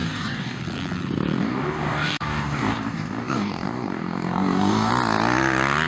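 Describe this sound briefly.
Motocross bike engines racing past, revving hard with the pitch climbing and dropping over and over as the riders accelerate and back off through the track, at times more than one bike at once.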